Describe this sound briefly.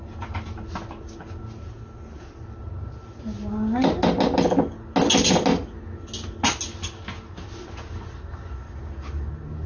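Metal measuring spoons on a ring clinking and rattling against each other and the counter as flour is scooped and levelled: a scattered series of sharp clicks.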